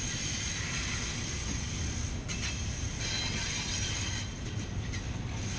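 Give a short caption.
Double-stack container well cars rolling past at close range: a heavy, steady rumble of steel wheels on rail, with the wheels grinding and squealing against the rails.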